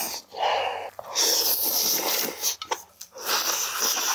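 A man slurping spicy seafood ramen noodles, several long, loud slurps one after another.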